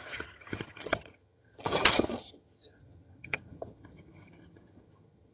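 Off-camera handling noises: rustling, with a short loud rustle about one and a half seconds in and a couple of sharp clicks a second and a half later.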